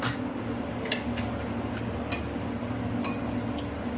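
A spoon clinking against a white bowl while stirring boiled potato into yogurt: a handful of separate sharp clinks about a second apart, the first the loudest, over a steady low hum.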